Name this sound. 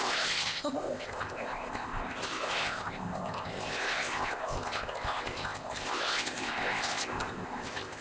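water lapping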